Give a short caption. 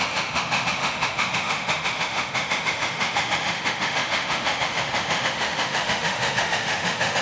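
Western Maryland Scenic Railroad No. 734, a 2-8-0 steam locomotive, working under a heavy load with a rapid chuffing exhaust.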